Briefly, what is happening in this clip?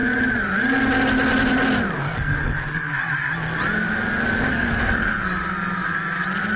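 The four brushless outrunner motors and propellers of a small quadcopter, Turnigy Aerodrive SK3 2826-1130kv, heard close up from the airframe: a steady whine whose pitch swells up and falls back several times as the throttle is pushed and eased off.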